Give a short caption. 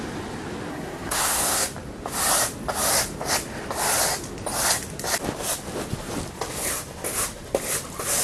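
A small hand brush sweeping a tent's canvas floor into a plastic dustpan.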